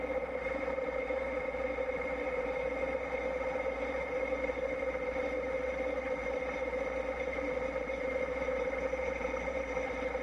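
CNC milling machine spindle running with a small end mill cutting a helical flute into a tap blank as the rotary fourth axis turns it: a steady machine hum with a high whine.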